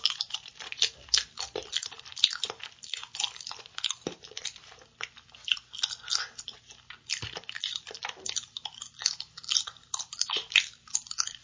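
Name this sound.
chewing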